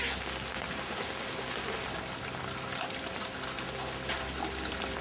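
Steady rain falling on wet brick paving, with many sharp drips and splashes through it and rainwater running from a downpipe into a tub of water.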